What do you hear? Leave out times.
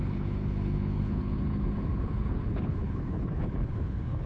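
A motor vehicle's engine running steadily on the move, with road and wind noise on the microphone.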